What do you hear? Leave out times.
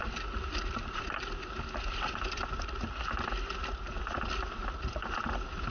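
Wheelchair rolling along a paved path: a steady high whine throughout, with frequent small rattles and knocks as it goes over the surface.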